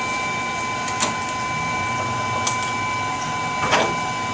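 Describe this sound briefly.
Steady whine and fan noise from a Puhui T-862++ infrared rework station running with its preheater on, with a handful of sharp clicks and rustles as a respirator and goggles are strapped on.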